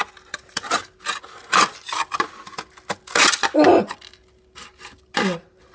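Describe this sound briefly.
Metal butter knife and fork scraping and sawing through a crumbly microwave-baked cookie against a ceramic plate, in quick, irregular strokes.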